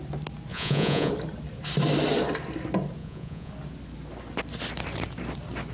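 Bathroom sink faucet running in two short spurts of water splashing into the porcelain basin, about half a second each, with scattered small clicks and knocks around them.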